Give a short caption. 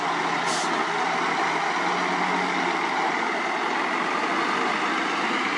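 Diesel dump trucks running as their tipper beds are raised and loads of earth and rock slide out, a dense steady noise.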